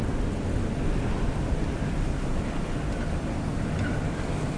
neoscenes: a minute at the Center of the Universe
Mosca, CO, USA, 24 August 2011